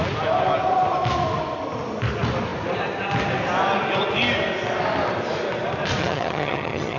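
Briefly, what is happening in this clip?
Indistinct voices echoing in a large sports hall, with scattered sharp thuds of balls hitting the hard floor.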